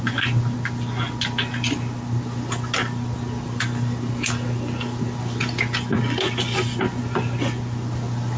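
About a dozen light, irregular clicks and taps, several close together near the end, over a faint steady electrical hum. The clicks are typical of small objects being handled on a desk.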